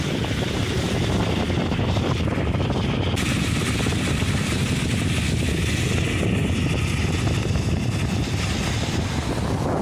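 Steady low rumble of a car driving, heard from inside the car.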